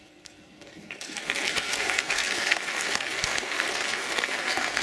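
Audience applauding, the clapping starting about a second in and then holding steady.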